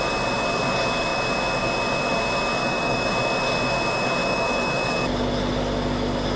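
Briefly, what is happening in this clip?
FPZ K-series side-channel blower running steadily in a drying plant. It starts with the previous impeller model, where a steady high whistle stands out.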